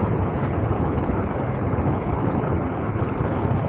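Steady running noise of a vehicle travelling along a concrete road: engine, tyre rumble and wind on the microphone blended into a continuous low-heavy roar with no breaks.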